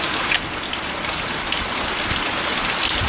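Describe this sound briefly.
Floodwater rushing as it runs off into a ditch: a steady hiss of water with scattered small drip-like ticks.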